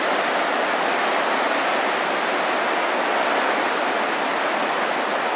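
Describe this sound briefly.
Ocean surf: a steady, even wash of noise with no single breaking wave standing out.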